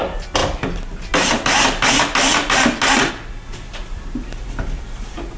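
DeWalt 12-volt cordless drill/driver running in short bursts with a rapid, even clicking, backing out the Phillips-head bolts that hold an over-the-range microwave to the cabinet above. One run starts about a second in and lasts about two seconds; a second, shorter run comes near the end.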